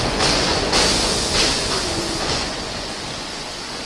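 R46 subway train braking to a stop in the station: its wheels click over the rail joints more and more slowly, and a low whine falls in pitch about two seconds in. The sound dies away to a steady low hiss once the cars stand still.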